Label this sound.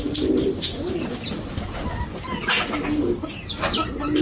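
pigeon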